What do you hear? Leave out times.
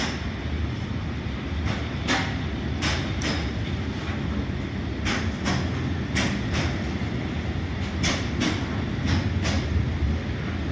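Freight train of high-sided open goods wagons passing close by: a steady low rumble with many sharp, irregular clacks of the wheels over the rail joints.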